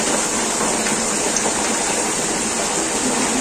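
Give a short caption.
Pan of green beans boiling in water on a gas stove: a steady bubbling hiss with a few faint pops.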